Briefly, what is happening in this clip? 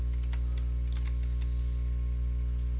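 Scattered computer mouse clicks and a few keyboard keystrokes, about a dozen short sharp clicks spread through, over a steady low electrical hum.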